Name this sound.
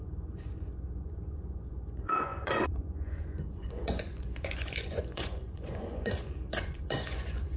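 knife chopping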